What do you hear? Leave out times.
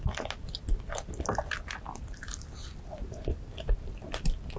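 Close-miked chewing of a mouthful of soft Krispy Kreme doughnut with whipped cream, with many short sharp mouth clicks.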